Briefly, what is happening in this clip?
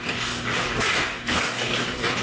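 Dishes and cookware handled at a kitchen range: a run of short knocks, scrapes and rustles, over a steady low hum.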